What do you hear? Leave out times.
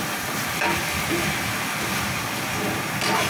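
Sliced sponge gourd (patola) sizzling in oil in a metal wok over a gas flame.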